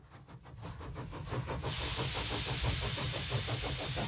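A steam engine running, with a quick, even beat of exhaust and a hiss of steam. It fades in from silence over the first two seconds, then holds steady.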